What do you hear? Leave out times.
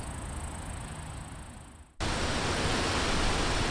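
Steady outdoor noise: a faint hiss with a low rumble that fades almost out.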